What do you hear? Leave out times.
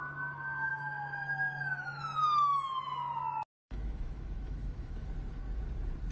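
Fire engine siren wailing, two tones slowly sweeping up and down and crossing each other, over a steady low engine drone.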